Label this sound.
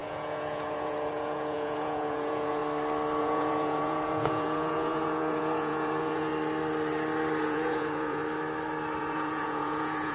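engine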